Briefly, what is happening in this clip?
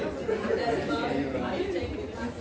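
Many overlapping voices of students talking in small groups at once, a steady indistinct chatter with no single voice clear.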